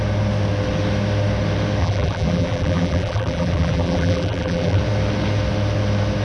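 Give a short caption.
Claas Arion 530 tractor and its disc mowers running steadily while cutting heavy grass.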